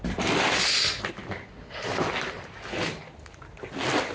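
Footsteps crunching and scuffing over debris on a littered floor, a few uneven steps with the loudest, longest crunch about a second in.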